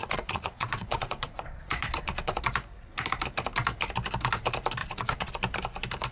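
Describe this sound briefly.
Continuous fast typing on stock Gateron Silent Brown switches in the plastic-housed mStone Groove F keyboard: a dense stream of key strikes broken by a few brief pauses.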